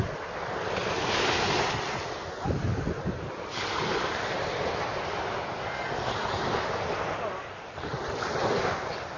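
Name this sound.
ocean waves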